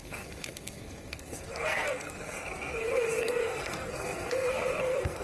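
Small electric motor and gear drivetrain of an RC scale crawler truck whining as it drives: a quick rising whine about one and a half seconds in, then a wavering whine that rises and falls with the throttle, over faint scattered ticks.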